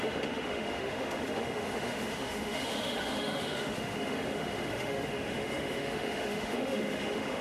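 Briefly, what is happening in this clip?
Motorized sugarcane juice press running steadily as cane stalks are fed between its steel rollers.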